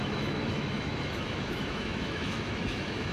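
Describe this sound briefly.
ÖBB passenger train's coaches running past on the track.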